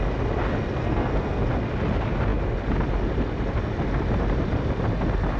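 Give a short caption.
Honda CRF250L's single-cylinder four-stroke engine cruising at about 70 to 80 km/h, mixed with heavy wind rush on the microphone. The sound stays steady throughout.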